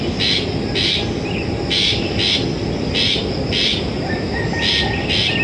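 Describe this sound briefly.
Long-tailed shrike (pentet) calling.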